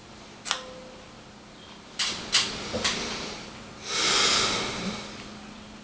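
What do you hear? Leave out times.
Handling noise as an electric guitar is picked up and settled on the lap: scattered knocks and clicks.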